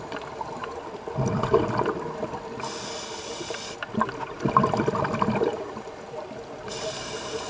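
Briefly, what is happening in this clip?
Scuba regulator breathing heard underwater.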